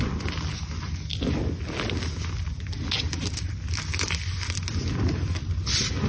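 Hands crushing and crumbling blocks of gym chalk in a bed of cornstarch: soft crunching with many small, irregular crackles, over a low steady rumble.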